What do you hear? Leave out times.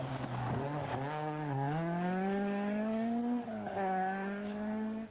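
Opel Manta 400 rally car's four-cylinder engine at high revs as it approaches and passes at speed.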